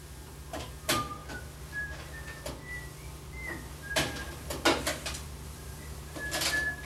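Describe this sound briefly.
A person whistling a tune in short notes, with sharp clicks and knocks from the tape deck's buttons and a tape cassette being handled. A steady low electrical hum runs underneath.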